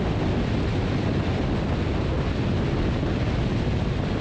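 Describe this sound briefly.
Steady road and wind noise of a vehicle driving on a highway: an even, low rumble of tyres and rushing air, unchanging throughout.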